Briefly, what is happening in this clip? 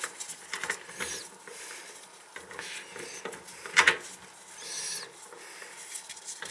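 Hand tools scraping and clicking at the rusted closet-bolt nuts on a toilet's base: irregular scraping and rubbing broken by sharp clicks and knocks, a handful of them much louder.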